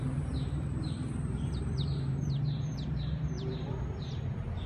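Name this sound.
chirping animal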